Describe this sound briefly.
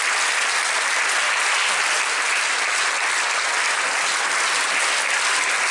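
Theatre audience applauding steadily, a dense clapping that holds at the same level throughout.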